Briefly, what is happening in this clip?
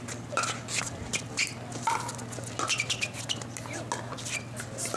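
Pickleball rally.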